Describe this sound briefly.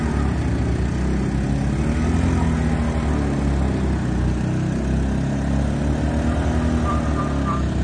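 Two 110 cc scooter engines, a Honda Activa 4G and a Honda Aviator, running hard at high throttle as they pull against each other, their pitch wavering up and down under load.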